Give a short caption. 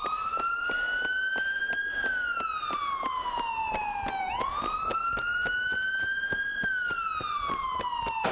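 Emergency vehicle siren wailing.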